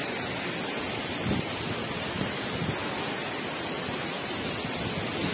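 Waterfall rushing: a steady hiss of falling water, spread evenly across the high and low range.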